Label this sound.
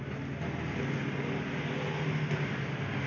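background noise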